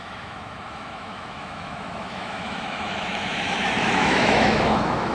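A car driving past on the street, growing louder to a peak about four seconds in, then fading.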